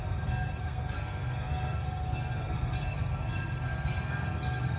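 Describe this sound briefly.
EMD SW1 switcher's six-cylinder 567-C diesel engine rumbling and growing steadily louder as the locomotive approaches with its passenger coaches.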